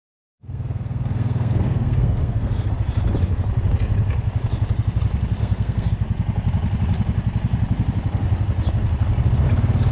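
Honda Foreman ATV's single-cylinder four-stroke engine running at a steady pace on a dirt trail, with a fast low pulsing exhaust note and scattered light clattering over the bumps. The sound cuts in suddenly about half a second in.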